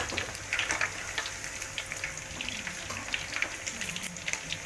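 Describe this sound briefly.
Chicken pieces deep-frying in a wok of hot oil: steady sizzling and crackling of the bubbling oil.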